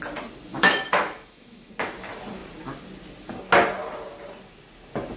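Kitchenware clanking: a stainless steel mixing bowl and a frying pan knocked and set down, about six sharp knocks, the loudest about a second in and just before four seconds.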